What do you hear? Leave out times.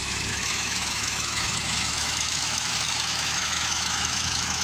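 Tractor engine running while it drives a front-mounted reaper through standing wheat: a steady, dense mechanical din with an engine hum beneath.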